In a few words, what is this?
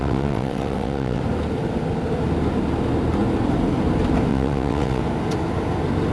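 bus engine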